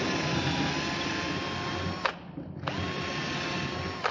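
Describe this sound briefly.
Electric drill boring an 8 mm dowel hole through a doweling jig's guide bushing into the face of an 18 mm board.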